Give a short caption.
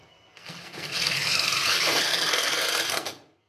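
Cordless DeWalt impact driver driving a screw into the sheet steel of a wood stove's firebox seam. Two short pulls on the trigger.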